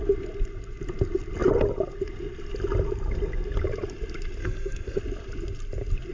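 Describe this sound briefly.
Water rushing and splashing along the hull of a tour boat under way, over the steady hum of its engine.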